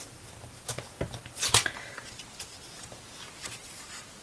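Hands handling the glossy pages of a large hardback art book: a few short paper rustles and taps, the loudest a little under two seconds in.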